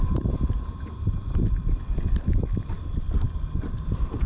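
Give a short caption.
Wind buffeting the microphone, with short clicks and rustles of hands handling a caught mangrove snapper and working the hook free.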